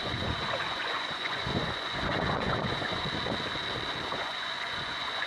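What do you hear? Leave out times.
Outdoor riverbank ambience.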